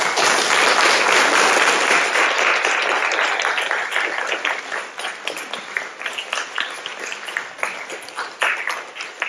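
Audience applauding, starting all at once and loudest in the first couple of seconds, then thinning out to scattered single claps near the end.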